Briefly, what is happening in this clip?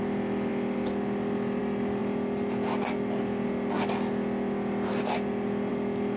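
Kitchen knife cutting tomatoes on a wooden cutting board.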